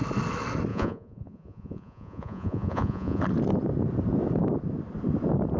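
A 2005 Ford Taurus's 3.0-litre six-cylinder engine running steadily, heard with the hood open. About a second in, a single loud slam, likely the hood being shut; after it the engine is muffled and wind rumbles on the microphone.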